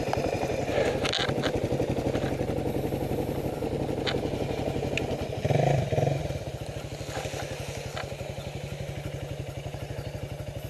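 Enduro motorcycle engine running at low revs with a steady, even pulse, with a few sharp clicks and a brief louder rise about five and a half seconds in.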